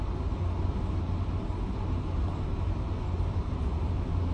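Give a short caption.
Heavy demolition excavators running, a steady low diesel rumble muffled through office window glass.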